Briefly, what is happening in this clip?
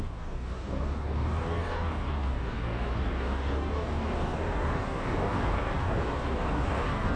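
Car driving on the road.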